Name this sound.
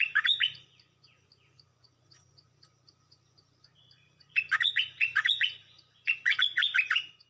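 bulbul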